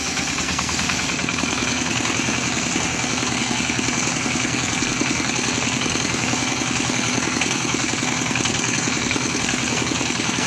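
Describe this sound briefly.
Engine of a homemade circular-saw sawmill running steadily, driving the spinning saw blade as it cuts along a teak log.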